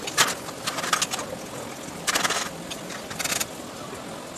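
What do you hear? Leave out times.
Scattered metal clinks and taps of steel C-clamps and locking pliers being set and tightened on steel frame-rail pieces, over a steady low background hum.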